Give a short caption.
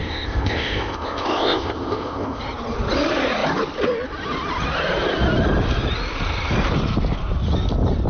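Traxxas X-Maxx electric RC monster truck running, its brushless motor and drivetrain whining up and down in pitch as it speeds up and slows, several times over.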